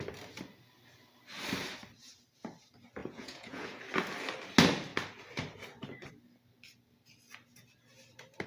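Knocks, scrapes and rustles of a Samsung HT-330K home theatre unit's casing being handled and turned around on a table, with one sharper knock about four and a half seconds in.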